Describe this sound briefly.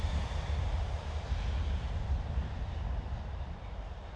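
Railhead treatment train hauled by Class 68 and Class 88 locomotives moving away, its low rumble fading steadily as it recedes.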